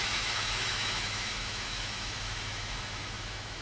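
A slow, controlled exhale through pursed lips: a soft, steady hiss of breath that fades gradually over about four seconds. It shows breath control, with the air let out slowly rather than all at once.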